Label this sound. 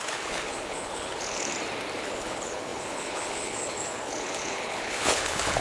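forest ambience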